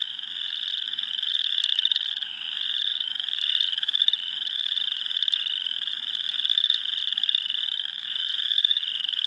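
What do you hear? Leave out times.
Dense spring chorus of many small frogs calling at once, their pulsed trills overlapping without pause.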